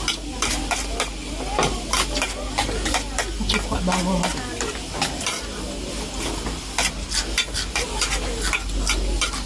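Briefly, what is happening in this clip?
People eating a meal: spoons clinking and scraping against steel bowls and plates, with eating noises, in quick irregular sharp clicks.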